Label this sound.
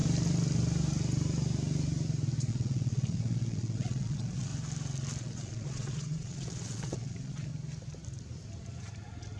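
engine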